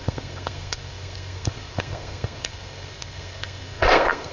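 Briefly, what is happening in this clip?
Small Belgian .22 Short pocket revolver fired double action: five sharp shots at uneven intervals.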